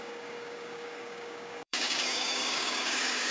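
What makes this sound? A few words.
chain trencher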